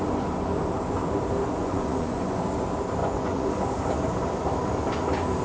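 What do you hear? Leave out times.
Escalator running: a steady mechanical hum with a few faint clicks.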